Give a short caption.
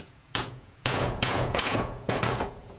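Hammer striking a metal drift to drive a seized, worn-out bearing out of a Polaris Outlaw's aluminum rear carrier hub, in runs of rapid sharp blows separated by short pauses.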